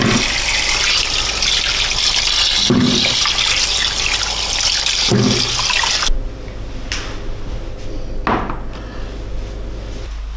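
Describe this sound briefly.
Kitchen tap running hard into a sink as raw chicken drumsticks are rinsed under it, with a few knocks of the meat and the basin being handled.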